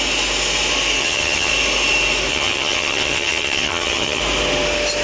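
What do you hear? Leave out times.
Self-built bandsaw running and sawing lengthwise through a small log, a steady noise of motor, blade and cutting.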